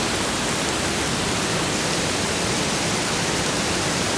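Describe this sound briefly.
Steady hiss of a small waterfall, water falling in a curtain and splashing into a pool.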